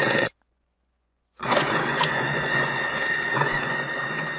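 KitchenAid 13-cup food processor motor running as it cuts onion, stopping abruptly about half a second in. After about a second of dead silence it runs again with a steady whine and a couple of faint clicks.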